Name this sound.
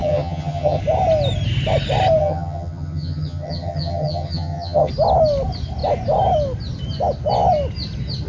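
dove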